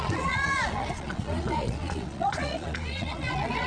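Voices shouting and calling out during a soccer match, in short high-pitched calls near the start and again later, over steady background noise, with one sharp knock about halfway through.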